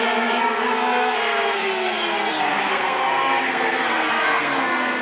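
Several 50cc two-stroke speedway motorcycles racing together, their high engine notes overlapping, with pitches that fall and rise as the riders throttle through a bend.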